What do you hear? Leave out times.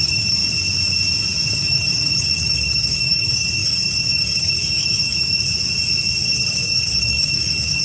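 Steady, high-pitched insect drone, an unchanging whine over a low rumble.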